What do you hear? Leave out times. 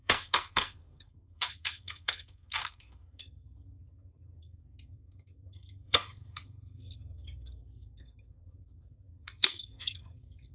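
Hard plastic clicks, taps and snaps from handling and unfolding a folding plastic phone-screen magnifier stand with a flat lens panel: sharp clicks come one at a time and in quick clusters of three or four, with short pauses between.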